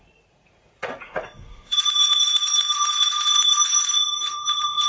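Small brass handbell rung rapidly and continuously, starting about two seconds in after a moment of handling noise as it is picked up.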